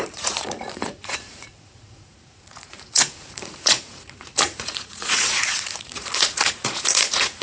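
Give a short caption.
Glossy slime being squeezed, stretched and pressed by hand, giving clusters of sharp crackles and pops with short quiet pauses between handfuls.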